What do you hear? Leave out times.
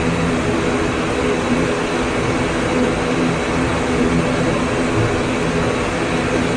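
Steady drone of an ATR 72-600's twin turboprop engines and propellers at low taxi power, heard from inside the cockpit, with a few even tones running under it and no change in pitch or level.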